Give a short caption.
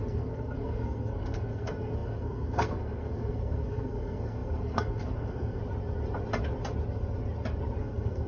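Covered pan of squid and string beans simmering on an electric coil burner, steam escaping under the lid: a steady noise with a handful of short, sharp pops scattered through it.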